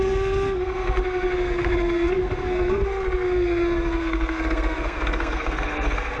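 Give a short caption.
Racing motorcycle engine heard from on board at high revs, pulling hard with quick upshifts that briefly drop the pitch.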